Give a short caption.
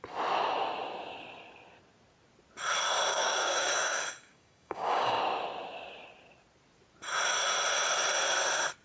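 Slow, heavy human breathing: a loud, hissing in-breath that starts and stops sharply.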